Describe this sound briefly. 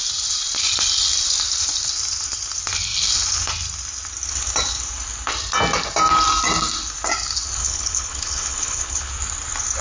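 Oil sizzling in a metal wok as sliced vegetables and green chillies fry, with a metal spatula clicking and scraping against the pan as it stirs.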